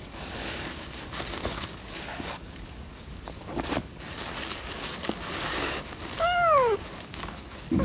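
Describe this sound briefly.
Soft crinkling and rustling of paper and cloth as a kitten wrestles with a hand.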